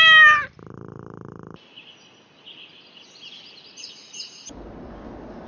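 A cat meows once, a single loud call just under a second long. A low, even purr-like rumble follows, then faint high bird chirps, then a steady hiss.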